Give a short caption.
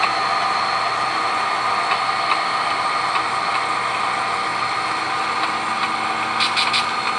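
Model diesel engine sounds from the DCC sound decoders of three HO scale locomotives running together as the consist creeps along, a steady engine hum through their small onboard speakers.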